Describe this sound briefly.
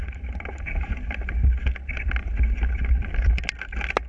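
Mountain bike ridden along a dirt forest trail, heard from a GoPro on the bike or rider: a steady wind rumble on the microphone with frequent knocks and rattles as the bike goes over bumps.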